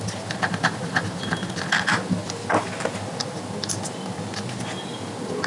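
Scattered light clicks and taps of small screws and a thin metal tool against the plastic base of a JBL Pulse Bluetooth speaker being put back together. Two sharper clicks come about two and two and a half seconds in.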